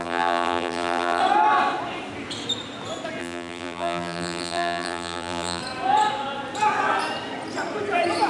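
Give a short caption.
Basketball bouncing on a hardwood gym floor during play, with players' indistinct calls in an echoing hall.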